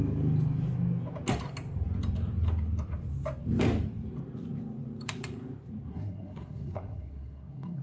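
A few sharp metallic clicks and knocks, the loudest about three and a half seconds in, from a wrench working the bleeder valve on a motorcycle's front brake caliper as it is loosened for bleeding. A steady low rumble runs underneath.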